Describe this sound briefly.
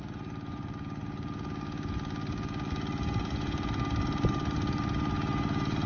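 A walking tractor's Kubota single-cylinder diesel engine runs steadily under load, pulling its cage wheels and plough through a flooded rice paddy.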